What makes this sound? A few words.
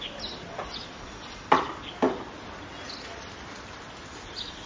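bird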